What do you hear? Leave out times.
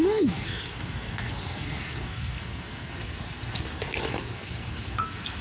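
Eating sounds: chewing and scattered light clicks of chopsticks and a spoon on bowls, with a couple of short rising-and-falling hums. Insects chirr faintly and on and off.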